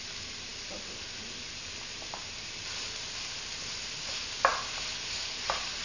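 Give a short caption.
Ground beef sizzling in a preheated cast-iron skillet while a wooden spoon breaks it up and stirs it, with scattered knocks of the spoon against the pan.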